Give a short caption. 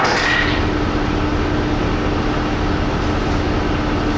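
Detroit Diesel 1-71 single-cylinder two-stroke diesel running after a cold start without ether.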